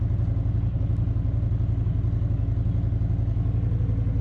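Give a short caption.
Honda motorcycle engine running steadily under way.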